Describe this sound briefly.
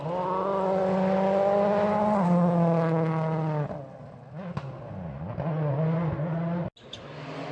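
Rally cars passing one after another at full speed, engines revving hard and rising and falling through the gear changes. There are four passes, each ending with an abrupt cut to the next.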